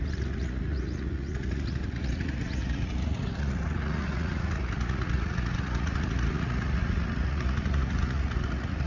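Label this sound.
traffic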